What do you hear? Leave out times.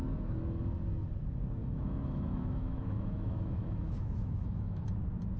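The 2022 Mercedes-Benz GLE 350's 2.0-litre turbocharged inline-four, heard from inside the cabin under acceleration.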